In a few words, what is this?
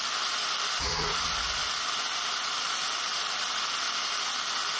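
static noise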